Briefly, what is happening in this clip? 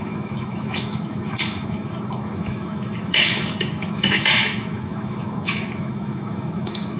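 Metal forks clinking against a plate as noodles are twirled and lifted: about seven sharp clinks.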